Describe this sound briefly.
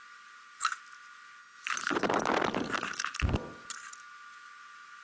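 Handling noise on a kitchen counter: a few light clicks.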